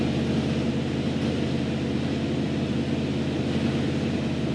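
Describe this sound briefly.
Engine of a 1976 Chevy C65 log truck running steadily while its knuckle-boom loader is worked.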